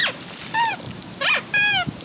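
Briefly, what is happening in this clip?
A dog whining while digging with its nose down: a string of short, high-pitched whimpers that fall in pitch.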